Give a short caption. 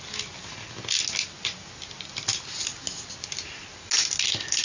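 Rolled paper tubes rustling and scraping as they are woven by hand through the uprights of a small paper basket, with a wooden stick pushing them into place. Irregular short scratchy crackles.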